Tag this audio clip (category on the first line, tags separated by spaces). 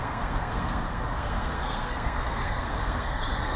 Soundscapes > Nature
alice-holt-forest soundscape natural-soundscape raspberry-pi nature meadow